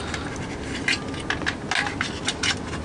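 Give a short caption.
Light, scattered clicks and scrapes of plastic and metal as the small relay circuit board and its wiring are pulled out of an opened plastic power strip housing.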